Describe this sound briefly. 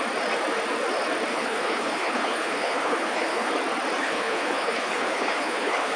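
Steady rush of flowing river water, an even hiss with no breaks or changes, with a thin steady high tone above it.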